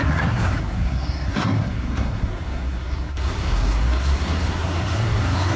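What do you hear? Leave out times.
Diesel engine of heavy earthmoving machinery running under load, with many sharp clanks and knocks.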